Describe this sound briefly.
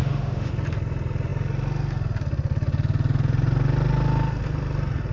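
Motorcycle engine running at low speed with an even pulsing beat as the bike rolls slowly.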